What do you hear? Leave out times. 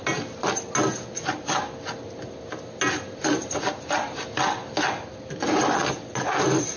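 Metal spoon stirring and scraping dry, powdery soil in an aluminium saucepan, a gritty rasping with frequent clinks of the spoon against the pan's sides and bottom.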